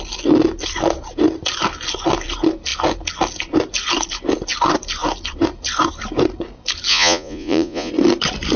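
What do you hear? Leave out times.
Close-miked crunching of hard, clear ice being eaten.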